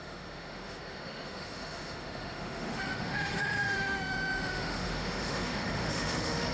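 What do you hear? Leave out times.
EMD GP40-2 diesel locomotive with its road slug approaching, a low engine rumble and a high steady whine growing louder.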